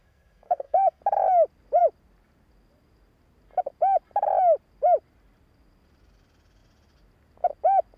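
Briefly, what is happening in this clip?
Spotted dove cooing.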